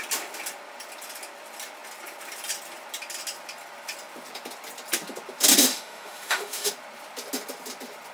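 Small handling noises of a hanging sculpture being tied up by hand from a stepladder: scattered light clicks and rustles of cords and parts, with one louder rustle or knock about six seconds in.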